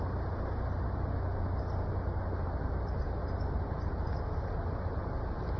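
Steady low hum under an even hiss, with no change in level.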